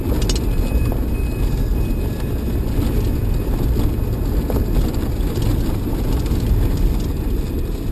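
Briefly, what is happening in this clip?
Off-road vehicle driving fast on a gravel desert track, heard from inside the cabin: a loud, steady rumble of tyres and drivetrain, broken by a few sharp knocks.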